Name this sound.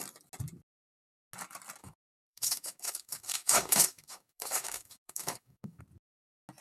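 foil wrapper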